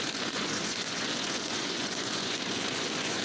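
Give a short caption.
Several pyrotechnic ground fountains burning at once, a loud, steady hiss of spraying sparks.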